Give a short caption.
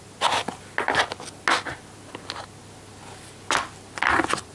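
Painted wooden puzzle pieces clacking and knocking as they are picked up and set into the slots of a wooden tray board: irregular sharp wooden knocks, some single and some in quick clusters.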